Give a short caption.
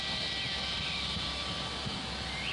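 Small birds chirping and whistling in short rising and falling calls.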